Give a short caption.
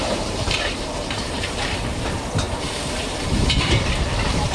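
Prawns sizzling in a hot wok as a metal ladle stirs them, with scattered scrapes and clinks of the ladle against the wok.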